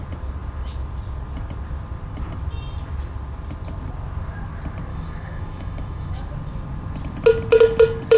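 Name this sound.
cowbell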